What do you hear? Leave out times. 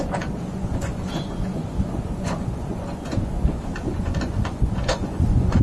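Scattered small metal clicks and taps as the slow-motion control rod is fitted and its fittings on a small reflector telescope's tube are handled, over a low steady hum.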